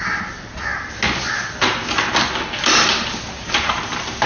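Carrom coins clicking as they are set down one by one onto stacks on the carrom board, a few light clicks with one sharper click about three seconds in.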